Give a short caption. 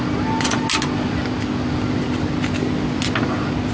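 Handling noise from a small tape-wrapped power supply module and its wires being held and pressed against a circuit board.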